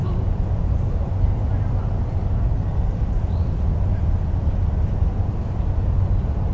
Manning Rd SW, Marietta, GA, USA - Laurel Park - Pond
One of the ponds at Laurel Park. The recorder was placed on a picnic table to capture the soundscape of the surrounding area. Birds, park visitors, children playing, traffic, people walking around the pond, and noises from the nearby houses can all be heard. The water in the pond is still and produces no sound of its own.
[Tascam Dr-100mkiii & Primo EM272 omni mics]